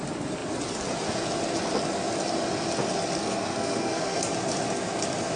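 Fleischmann N-scale model train running on its track: a steady small-motor hum with wheel noise, and a few light clicks.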